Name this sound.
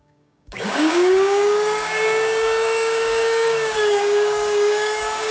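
router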